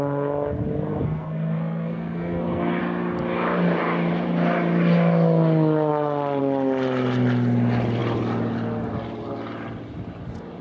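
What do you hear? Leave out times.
Extra 330SC aerobatic monoplane's six-cylinder engine and propeller droning through a display routine.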